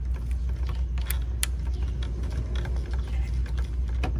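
Scattered light clicks and taps as fingers work the small latch handles on the rear doors of a wooden miniature truck box, over a steady low hum.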